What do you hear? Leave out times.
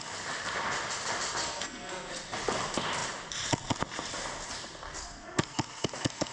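Airsoft gunfire in a large indoor hall: rapid runs of sharp snaps from BB guns firing, with BBs striking wooden and fabric barricades, over a steady hiss.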